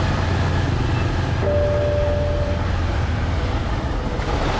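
Motorcycle engine running steadily under way, with wind and road rush. A brief steady tone sounds for about a second, about two seconds in.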